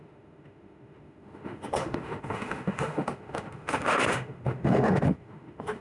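Food being handled and packed into a stainless steel lunch box: a sharp tap about one and a half seconds in, then irregular bursts of rustling and scraping, loudest in two spells a little past the middle.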